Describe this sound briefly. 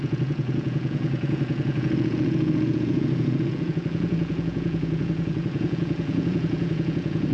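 Ducati Panigale V2's 955 cc Superquadro V-twin running through an Akrapovic exhaust while being ridden, holding fairly steady revs.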